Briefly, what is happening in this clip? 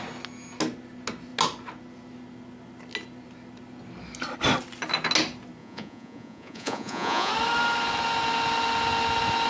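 Milling machine spindle spinning up with a rising whine and running steadily while the tool cuts a small metal ball-shaped part.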